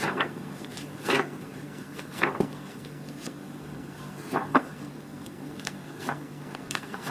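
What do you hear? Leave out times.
Pages of a thick book being turned one after another by hand.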